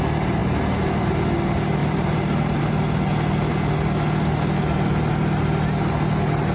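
Concrete mixer truck's diesel engine running steadily and evenly while the truck discharges concrete down its chute.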